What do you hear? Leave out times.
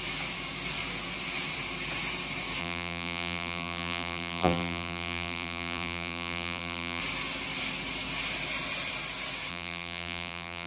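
Sawmill band saw ripping a timber log: a steady hissing rasp of the blade through the wood over a low steady hum.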